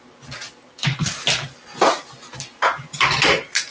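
A stack of plastic-sleeved trading cards being picked up and squared up by hand: a string of short plastic rustles and light taps, about eight in all.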